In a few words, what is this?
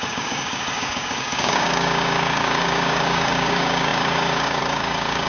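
small engine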